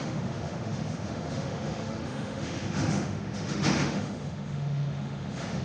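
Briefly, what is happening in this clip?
A steady low mechanical hum runs underneath.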